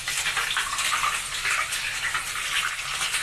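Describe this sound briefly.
Whole bakoko fish frying in very hot cooking oil in a pan, a dense sizzle with many small crackling pops.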